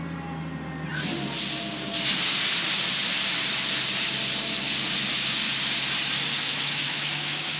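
Shelled field corn pouring from a John Deere 6620 Sidehill combine's unloading auger into a wooden grain wagon: a steady hiss of falling kernels that starts about a second in and grows fuller a second later, over the combine's engine running.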